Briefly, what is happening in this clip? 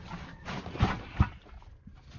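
Rubber inner tube being dragged out from between a rear tractor tire and its steel rim by hand: irregular rubbing and scraping of rubber on rubber and metal.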